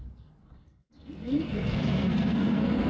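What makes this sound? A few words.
car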